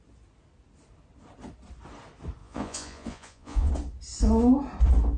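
Soft rustling, then heavy bumps and rumble right at the microphone as the phone recording is picked up and moved, with a short wordless vocal sound in the middle of the handling.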